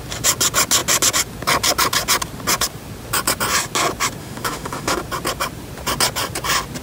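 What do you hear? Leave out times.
Fine-tip pen scratching across paper in quick short strokes while drawing lines.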